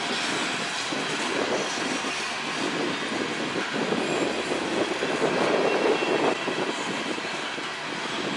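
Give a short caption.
Covered hopper cars of a freight train rolling slowly past, with a steady wheel-on-rail rumble and the clatter of wheels over rail joints.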